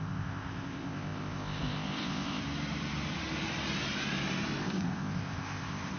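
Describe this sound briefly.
The six-cylinder diesel engine of a 2013 John Deere 8360R tractor running steadily at idle, with a steady low hum.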